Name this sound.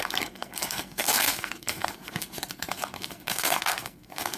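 card pack wrapper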